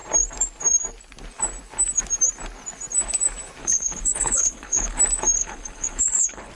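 Bicycle riding over a rough track, with constant rattling and knocking and an on-and-off high-pitched squeal from its brakes.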